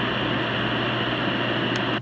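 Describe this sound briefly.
A Pictek HP007B white noise machine's small speaker playing its recorded sounds one after another, turned up.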